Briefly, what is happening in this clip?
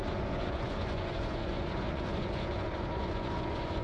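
Yamaha Ténéré 700's parallel-twin engine running at a steady highway cruise, mixed with wind and road noise on the bike-mounted camera's microphone.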